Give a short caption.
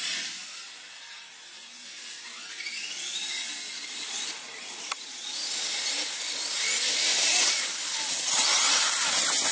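Large-scale Losi radio-controlled buggy running and revving as it drives over slushy snow, a buzzing motor sound.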